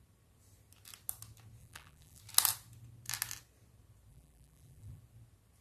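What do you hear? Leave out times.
Small plastic micro building bricks clicking as they are pressed together and handled: a scatter of short sharp clicks.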